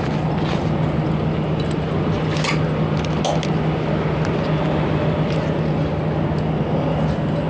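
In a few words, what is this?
metal hooks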